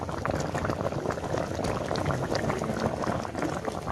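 Thick dry-mango chutney bubbling in a pot on the stove: a steady thick simmer with many small bubbles popping close together.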